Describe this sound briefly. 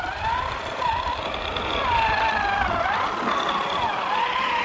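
Small plastic toy trucks driving through sand, with a whirring whose pitch wavers up and down over rolling, scraping noise.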